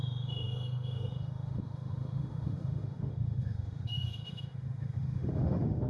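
Motorcycle engine running steadily under way, with a horn sounding twice: a long toot of about two seconds, then a short one. Near the end the rumble grows louder and rougher.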